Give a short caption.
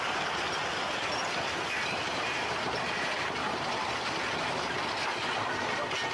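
Passenger train in a full-scale crash test, its cars grinding and scraping through the collision: a dense, steady rumbling noise.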